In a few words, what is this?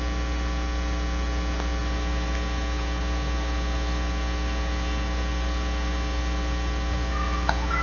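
mains hum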